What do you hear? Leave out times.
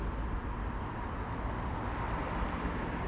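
Steady outdoor background noise: a low rumble with a hiss over it, even throughout, with no distinct events.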